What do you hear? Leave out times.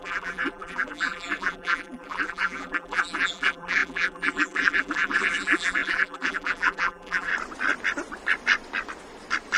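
A large flock of ducks calling without pause, a dense, rapid chatter of short calls.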